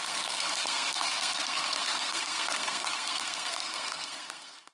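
Audience applauding: a dense, steady clatter of many hands clapping, with a few sharper single claps standing out. It cuts off abruptly near the end.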